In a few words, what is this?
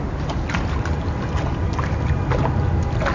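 fish splash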